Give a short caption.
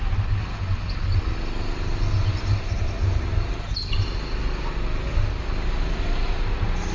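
Go-kart's small engine under way, its pitch repeatedly rising and falling as the throttle opens on the straights and lifts for the corners, over a steady low rumble.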